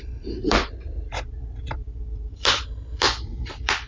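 Plastic catches of a Poco M4 5G's plastic back housing snapping loose one after another as a plastic pry pick is run along the seam: five sharp clicks with two fainter ones between them.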